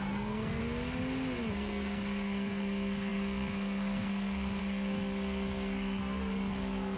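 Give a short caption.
Jeep Cherokee doing a burnout: the engine is revved high and held steady while the tires spin.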